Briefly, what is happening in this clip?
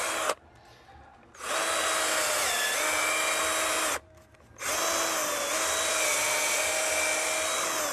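Cordless drill turning a long drill bit through a wooden post: a steady motor whine that dips slightly in pitch under load, broken by several short stops of complete silence.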